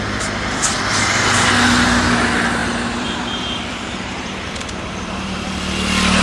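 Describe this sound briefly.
Road traffic passing close.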